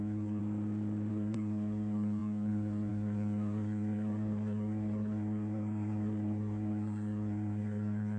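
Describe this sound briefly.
Diesel engine of a New Holland Clayson 1545 combine harvester running loud and steady while the machine is stuck in a muddy rice paddy.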